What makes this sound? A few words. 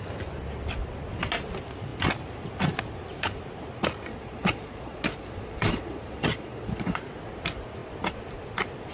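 knocking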